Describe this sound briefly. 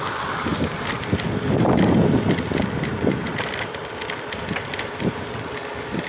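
Ride noise from a bicycle on rough, gravelly asphalt: a steady rush of tyre noise and wind on the microphone, broken by frequent small knocks and rattles over the bumps.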